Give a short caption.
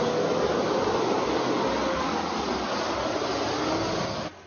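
Mercedes-Benz coach bus driving past on a wet road.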